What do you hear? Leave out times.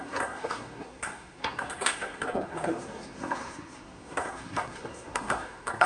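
Table tennis balls being struck by paddles and bouncing on the table.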